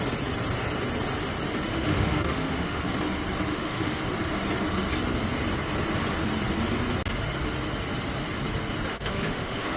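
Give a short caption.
Steady machine noise from a running plastic injection moulding machine in a factory, an even hum and rush with no rhythm, broken by a few brief gaps.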